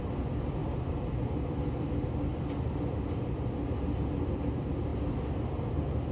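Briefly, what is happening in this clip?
Seibu 2000 series electric commuter train heard from inside the car while running, with a steady rumble of wheels on rail and a few sharp clicks. The running sound carries the knock of a flat spot worn on a wheel.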